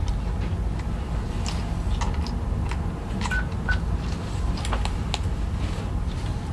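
Handheld two-way radio keypad: scattered light button clicks, with two short high beeps about half a second apart around the middle, over a low steady hum.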